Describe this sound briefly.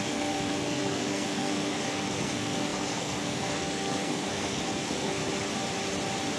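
Waterfall cascading down a rock face into a pool: a loud, steady, unbroken rush of falling water.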